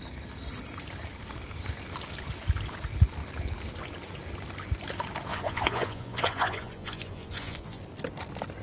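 Light splashing and sloshing at the water's surface as a hooked fish on a popper lure is reeled in, with the splashes getting busier in the second half.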